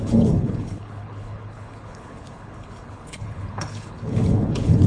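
Thunder rumbling twice: a first deep roll at the start, then a louder one building about three and a half seconds in. Light scattered ticks sound over it.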